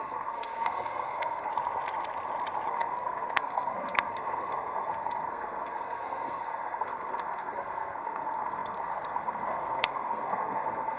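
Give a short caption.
Steady underwater ambience, a muffled hiss with scattered faint clicks and ticks.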